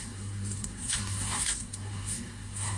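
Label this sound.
baking paper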